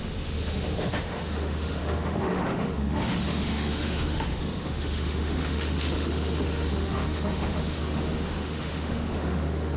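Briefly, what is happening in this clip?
Volvo excavator's diesel engine running steadily under load, with repeated clanks, knocks and cracks as it rakes up uprooted citrus trees.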